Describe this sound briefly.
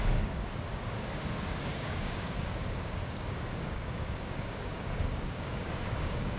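Wind buffeting the microphone outdoors: a steady, loud rushing noise with gusty low rumble.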